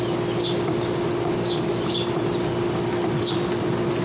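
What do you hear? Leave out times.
A screwdriver tightens the screw of a compression connector on aluminum armored (MC) cable.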